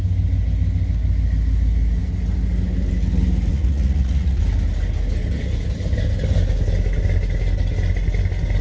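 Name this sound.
V8 engine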